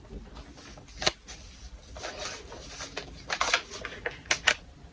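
Soft paper rustles as the pages of a handmade mini journal are turned by hand: a few short page-flip swishes, with a light tick about a second in.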